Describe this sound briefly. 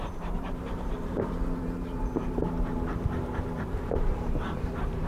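Honeybees humming steadily from an opened top-bar hive, with a handful of sharp knocks spread through as the bee smoker and wooden top bars are handled.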